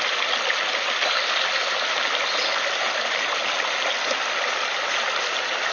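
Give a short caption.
Stream water babbling steadily over stones in a small riffle.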